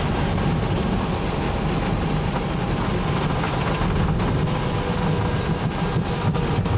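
Airbus A319 rolling down the runway after landing, heard from inside the cockpit: a loud, steady low rumble of wheels and engines with a hiss of airflow over it.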